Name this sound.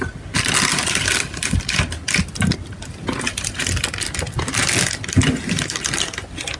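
handling noise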